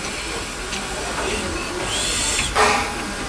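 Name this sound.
steam locomotive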